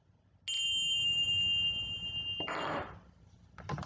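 Tingsha cymbals struck together once, giving a bright ring of two steady high tones that lasts about two seconds and cuts off suddenly, followed by a short rustling noise. The chime marks the opening of the service.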